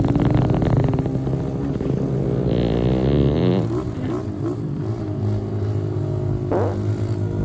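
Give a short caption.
Several small dirt-bike engines running as they ride, the throttles opened and closed so that the pitch rises and falls.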